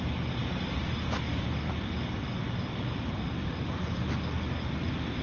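Steady low outdoor rumble, with a few faint soft thumps from hands and feet landing on grass during burpees.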